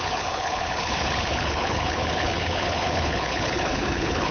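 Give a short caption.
Vauxhall Insignia's Ecotec engine idling steadily, heard close up with the bonnet open.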